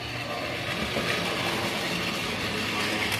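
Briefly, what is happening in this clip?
Hornby AcHo HO-scale model trains running on the layout: a steady whirring of small electric motors with the rattle of wheels over the track.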